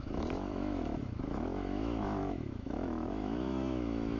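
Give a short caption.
Yamaha WR four-stroke single-cylinder enduro motorcycle engine running under way, its revs rising and falling continually, with a few brief knocks.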